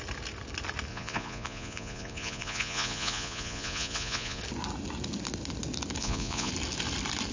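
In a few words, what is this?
frying food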